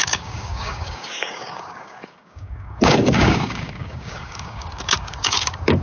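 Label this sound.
rifle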